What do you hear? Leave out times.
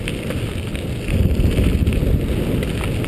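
Wind rushing over the microphone and the wheels of a dog scooter rolling fast over the path, a steady rumbling noise with a few faint ticks.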